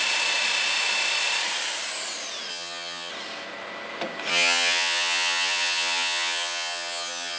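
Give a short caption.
Bosch electric drill spinning up and running in three bursts, its motor whine falling away after each as it winds down.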